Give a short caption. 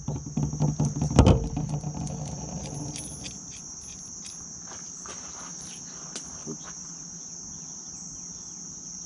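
Insects trilling steadily in one unbroken high note, with scattered sharp clicks and knocks of small bolts and spring nuts being handled against metal strut channel.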